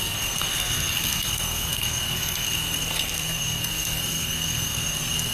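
A cat eating wet canned cat food from a plastic bowl: faint, irregular small clicks and smacks of chewing and licking.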